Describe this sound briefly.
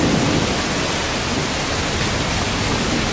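Heavy rain falling steadily.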